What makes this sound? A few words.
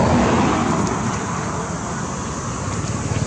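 vehicle engine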